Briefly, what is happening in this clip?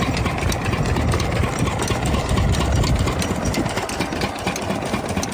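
Stationary single-cylinder diesel engine running steadily with rapid, even knocking beats as it drives an irrigation water pump through a flat belt.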